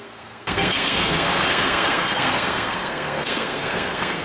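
Swing arm on the SLS mobile launcher tower releasing and swinging back: a sudden rush of mechanical noise starting just under a second in, with three sharp clanks along the way.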